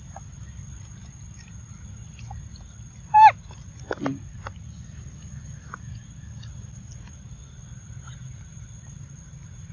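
A short, high squeaky animal call about three seconds in, followed by a quick falling squeal, over a steady high insect drone, with a few faint falling chirps near the end.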